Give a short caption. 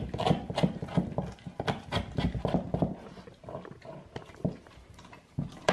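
Great Dane puppy chewing a raw deer shank: irregular crunches and cracks of teeth on bone and meat.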